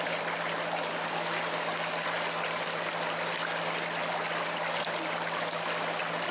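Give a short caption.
Steady rush and wash of water along the hull of a moving boat, over a steady low hum from the boat's engine.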